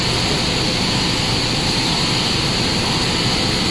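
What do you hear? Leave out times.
Steady mechanical hiss and hum of a running cast stretch film production line, with the winder spooling film onto a roll.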